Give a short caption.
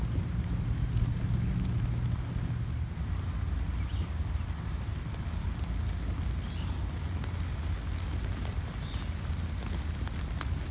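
Steady rain falling on leaves and flowers, an even hiss with many small drop ticks.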